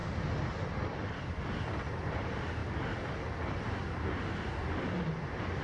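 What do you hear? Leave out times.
Deutsche Bahn ICE high-speed train passing through the station at speed without stopping.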